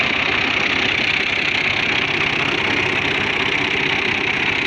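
Tractor diesel engine idling steadily, with no revving.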